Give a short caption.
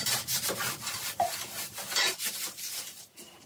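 Toiletry bottles and jars being handled and taken off a bathroom cabinet's glass shelves: irregular rubbing and scraping with frequent light knocks and clinks.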